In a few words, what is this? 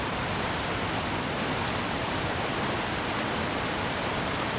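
waterfall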